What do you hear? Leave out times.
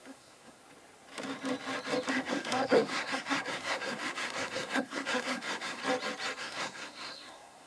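Hand saw cutting wood in runs of quick, even back-and-forth strokes, with pauses between the runs.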